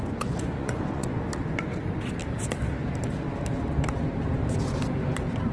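Pickleball paddles tapping a plastic ball and the ball bouncing on the hard court in soft dinking rallies: an irregular run of sharp clicks, several a second.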